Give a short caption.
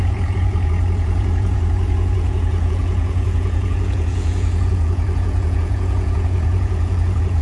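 2020 Dodge Challenger Scat Pack Widebody's 392 (6.4-litre) HEMI V8 at idle and light throttle as the car creeps forward, a steady, deep exhaust note through a system with the mid mufflers deleted.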